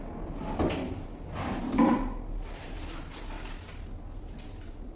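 Rummaging through a storage box under a workbench for a polishing pad: things shuffle and knock together, with one sharp knock about two seconds in.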